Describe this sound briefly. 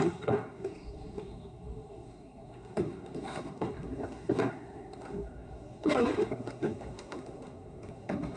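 Irregular knocks and clatters of handling at a fish tank.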